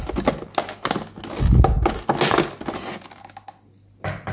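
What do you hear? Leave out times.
An action-figure box being opened by hand.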